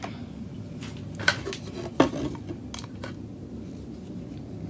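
A handful of light clicks and knocks from a screwdriver and a small wooden block being picked up and handled on a workbench, the loudest about two seconds in. After that only quiet workshop background while a screw is turned in by hand.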